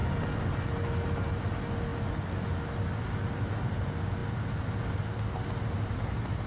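Jet blast from an Aero L-39 Albatros trainer's turbofan engine running at high power: a loud, steady rushing roar with a thin high whine that climbs slowly in pitch.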